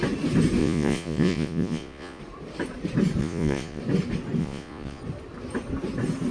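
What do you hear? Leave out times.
Mumbai suburban EMU local train coaches rolling past close by, wheels clattering over the rail joints in repeated clickety-clack bursts.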